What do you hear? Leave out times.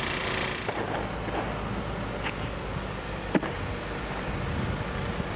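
Wheel loader's engine running steadily as it pushes snow with a front plow blade.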